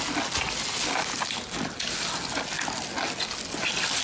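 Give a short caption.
Close-up wet chewing and lip-smacking on meaty spiced ribs, with many small clicks and squelches as the meat is torn from the bone with gloved hands.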